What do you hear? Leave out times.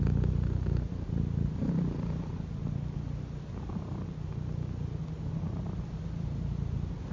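Domestic cat purring close up as it is stroked: a steady, pulsing low rumble.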